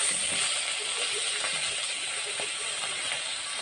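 Egg omelette pieces sizzling as they fry in a little oil in a wok, a steady hiss, with a few light taps of the turning utensil against the pan.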